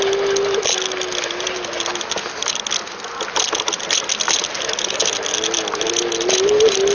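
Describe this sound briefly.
Xplorer Ambassador electric scooter under way: its electric motor whines.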